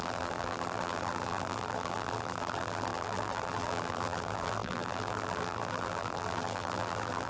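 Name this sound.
golf club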